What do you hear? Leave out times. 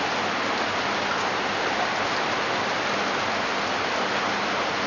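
Heavy rain falling steadily, an even hiss with now and then a single sharper drop tick.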